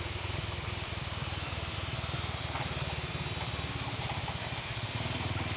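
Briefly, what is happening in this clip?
Steady high insect chorus of crickets in an outdoor rural setting.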